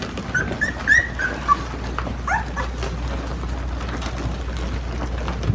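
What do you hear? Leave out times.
Ten-day-old German Shorthaired Pointer puppies squeaking.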